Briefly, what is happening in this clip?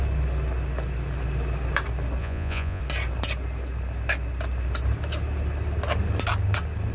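Metal spoon clicking and scraping against a metal pan as a thick, creamy chicken stew is stirred, over a steady low rumble.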